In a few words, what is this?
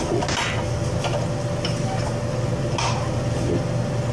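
rework station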